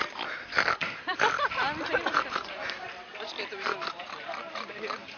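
Voices of several young people talking over one another, with a few short noisy bursts in the first second.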